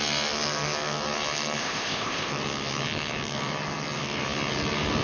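150cc racing motorcycles running on the circuit, heard as a steady, many-toned engine drone with hiss over it.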